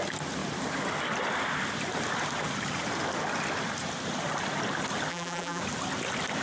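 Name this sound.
water lapping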